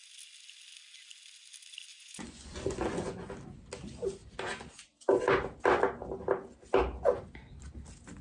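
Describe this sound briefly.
Stiff cardboard pieces handled and stacked on a desk.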